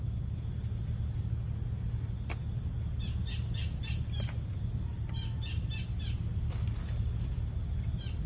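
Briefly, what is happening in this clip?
A steady high-pitched insect drone, like crickets, runs under a low rumble.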